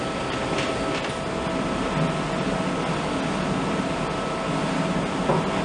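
Steady hum of shipboard waste-processing machinery, with two steady tones running through it and a few faint clicks.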